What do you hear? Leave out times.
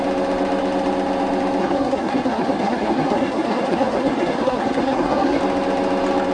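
8mm cine projector running: a steady mechanical whir with a rapid, even clatter from the film-advance mechanism.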